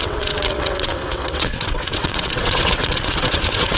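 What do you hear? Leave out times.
Segway Ninebot ES4 electric scooter riding over city pavement: a steady rumble and rattle from the small wheels on the road surface.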